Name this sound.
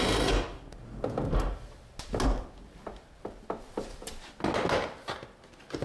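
cordless drill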